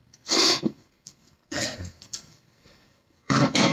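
A man coughing or clearing his throat in three short bursts, the last and loudest a double near the end.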